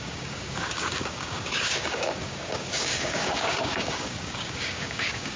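Paper page of a picture book being turned by hand: faint rustling with a few soft clicks of handling.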